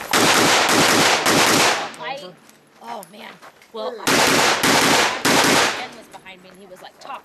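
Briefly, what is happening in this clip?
Semi-automatic rifle fired in quick strings of two to four shots.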